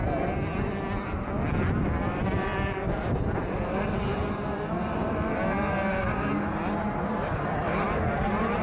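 Several 65cc two-stroke motocross bikes racing around the track, their engines revving up and down in overlapping whines.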